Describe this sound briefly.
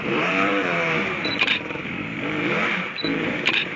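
Off-road motorcycle engines revving and labouring as riders climb a steep dirt bank, their pitch rising and falling.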